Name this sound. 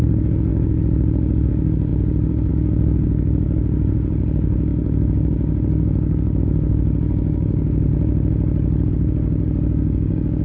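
motorcycle engine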